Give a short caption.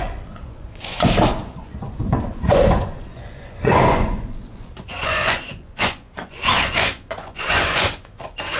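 Hand tools at work on a vehicle's front wheel and suspension.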